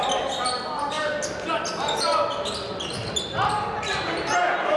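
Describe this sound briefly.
Basketball game in play in an echoing gymnasium: a basketball bouncing on the hardwood court, with crowd and player voices talking and calling out throughout.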